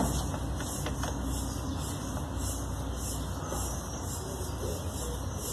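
Low background hiss with a sharp click just after the start and a fainter click about half a second in, from handling the test lead wired to the washing machine's drain pump; the pump itself is not yet running.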